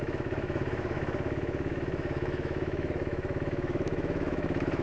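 KTM RC 390's single-cylinder engine running steadily at an even pitch, with a fast, regular throb.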